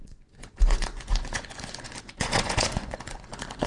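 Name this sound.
foil wrapper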